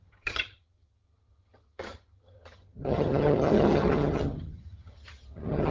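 VW T2 Bay camper van sliding door rolling along its track, rumbling for a couple of seconds twice in a row. It follows three short sharp clicks and knocks.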